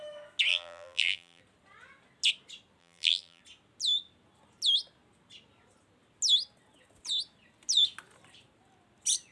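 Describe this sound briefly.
Long-tailed shrike (cendet) calling loudly.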